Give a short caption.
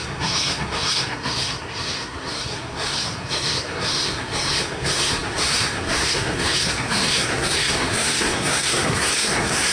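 Steam locomotive passing.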